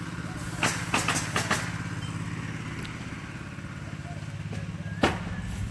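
Roofing nails being driven into asphalt shingles: a quick run of four sharp knocks about a second in and another near the end, over a steady engine idling.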